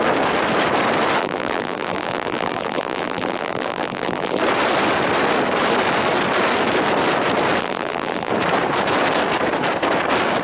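Steady rush of wind on the microphone, mixed with the running noise of a passenger express train at speed.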